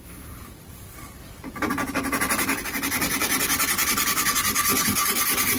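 A pencil scribbling on a wooden banjo neck blank, shading the surface with rapid back-and-forth scratchy strokes that start about one and a half seconds in.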